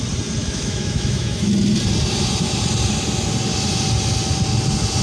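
Ride-on greens mower running steadily, a constant engine hum with a thin steady whine over it, getting a little louder about one and a half seconds in.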